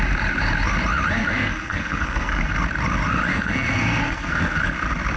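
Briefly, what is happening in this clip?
Onboard sound of a Team Durango radio-controlled buggy racing, its motor whine rising and falling in pitch again and again with the throttle, over heavy wind and vibration rumble on the car-mounted camera.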